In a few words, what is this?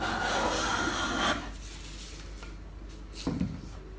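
hand plane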